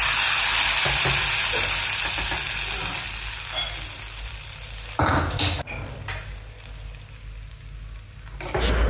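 Hot sesame-oil tempering of mustard seeds, urad dal and curry leaves poured into a pot of cooked rice and vegetables, sizzling and hissing as it hits the wet rice and dying away over about four seconds. A couple of brief knocks follow, about five and a half seconds in.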